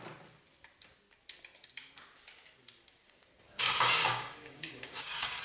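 Small electric motors on an FTC robot's hang mechanism driving: a short whirring burst about three and a half seconds in, then a steady high motor whine near the end.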